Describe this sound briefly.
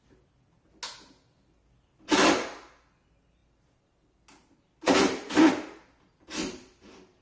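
Hand work inside a wooden base cabinet.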